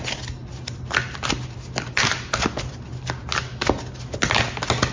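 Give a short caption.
A deck of oracle cards being shuffled by hand: a run of quick, irregular card flicks and slaps.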